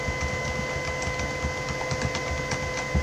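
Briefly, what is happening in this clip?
Computer keyboard typing.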